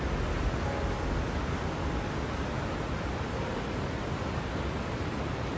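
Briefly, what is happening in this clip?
Steady rush of falling water from a large waterfall, dense and full down into the low end.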